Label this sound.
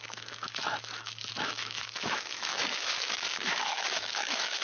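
string spool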